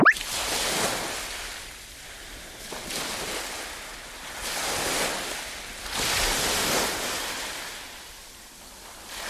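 A short, loud, rising squeal in the first moment, then ocean surf: soft swells of waves washing in and fading away about every two to three seconds.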